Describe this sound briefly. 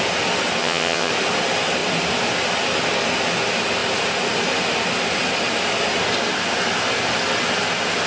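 Henry cylinder vacuum cleaner running steadily, a constant motor-and-airflow noise.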